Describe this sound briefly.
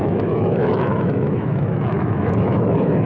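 Lockheed Martin F-35 Lightning II fighter flying past, its single Pratt & Whitney F135 turbofan making loud, steady jet noise.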